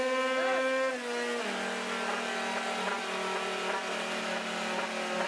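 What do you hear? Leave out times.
Tuned Yamaha Aerox two-stroke scooter engine on a roller dyno. It gives a few quick throttle blips.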